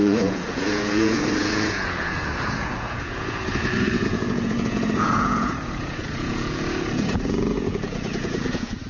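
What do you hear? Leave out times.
Yamaha dirt bike engine ridden hard, its pitch climbing and dropping again and again as the rider revs through the gears and rolls off, with wind noise over the helmet microphone.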